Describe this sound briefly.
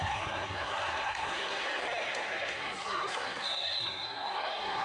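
Basketball game sounds in a large, echoing gym: a ball bouncing on a hardwood court with many short strikes, and players and spectators calling out.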